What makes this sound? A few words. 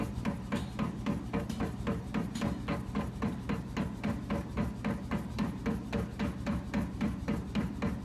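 power hammer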